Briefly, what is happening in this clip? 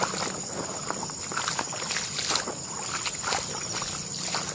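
A steady, high-pitched chorus of insects.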